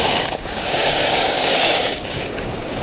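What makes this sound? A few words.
skis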